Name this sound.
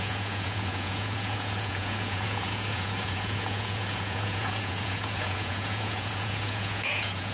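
cooking pot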